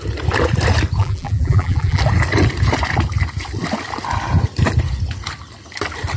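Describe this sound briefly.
Hoes chopping into wet clay soil and slapping mud, with squelching and water sloshing in the flooded furrows, as irregular chops and splashes.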